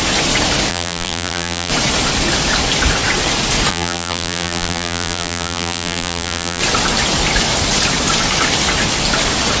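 Steady rain, with many close drops hitting a hard surface. One brief, louder thump comes about two and a half seconds in.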